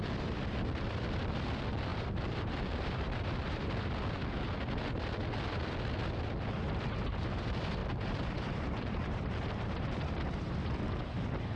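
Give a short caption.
Loud, steady wind buffeting the microphone of a moving vehicle, with road and vehicle noise underneath.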